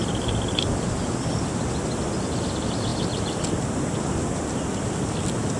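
Outdoor field ambience: a steady hiss with a faint, high, constant insect buzz, a few short chirping trills near the start and again about two and a half seconds in, and a few faint ticks.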